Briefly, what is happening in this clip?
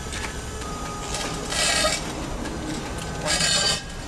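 A cut concrete slab being levered and shifted with a steel pry bar.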